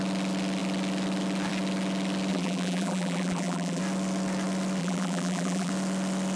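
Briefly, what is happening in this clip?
Detroit Diesel 12V-149, a two-stroke V12 diesel, running loud.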